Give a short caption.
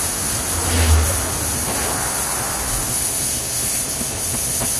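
Pressure washer spray hissing steadily.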